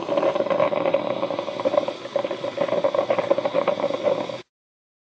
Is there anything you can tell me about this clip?
turn on the coffee maker
coffee, cafetera, maker